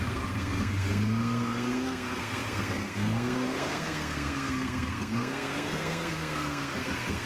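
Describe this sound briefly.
Off-road 4x4's engine revving up and down over and over.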